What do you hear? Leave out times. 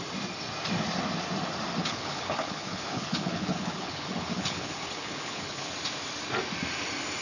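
GWR 1366-class pannier tank steam locomotive No. 1369 moving slowly past, with soft exhaust beats and its wheels clicking over the rail joints, and a hiss of steam.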